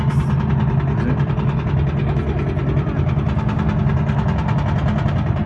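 Steady drone of an engine running at a constant speed, with no change in pitch or level.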